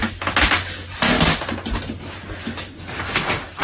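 Stiff black PVC bed sheet crinkling and rustling in irregular bursts as it is handled and spread over a mattress, with one sharper crackle about one and a half seconds in.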